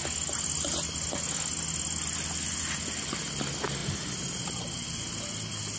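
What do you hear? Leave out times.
Crickets chirping steadily at night, a continuous high-pitched trill, with a few scattered short clicks and taps.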